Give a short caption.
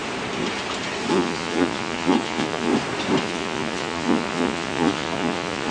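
Loaded sugar-cane wagons on narrow-gauge track rolling past behind a fireless steam locomotive.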